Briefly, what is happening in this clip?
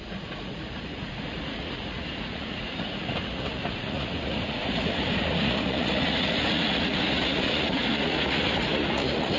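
EU07 electric locomotive and its passenger coaches arriving: the rumble and clatter of wheels on rail grows louder as the train approaches and rolls past.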